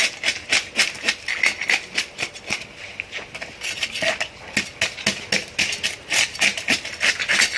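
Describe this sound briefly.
A knife scraping the scales off a whole tilapia.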